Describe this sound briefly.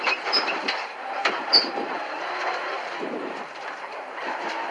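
Cabin sound of a Mitsubishi Lancer Evolution IX rally car driven hard on a gravel stage: its turbocharged four-cylinder engine running under a dense noise of tyres on loose surface, with stones clicking and rattling against the bodywork throughout.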